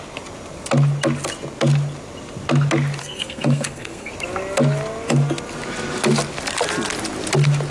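Hand adzes chopping into the fresh wood of a log being hollowed into a dugout canoe. Two workers strike in an uneven, overlapping rhythm, about a dozen sharp chops, each with a short low thud from the log.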